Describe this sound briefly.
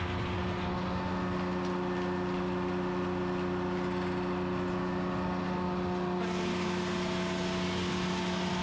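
1953 Detroit Diesel two-stroke power unit running steadily, driving an old Corley sawmill's belts and circular saw.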